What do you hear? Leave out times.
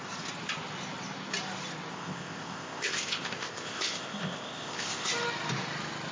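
Steady road traffic hum.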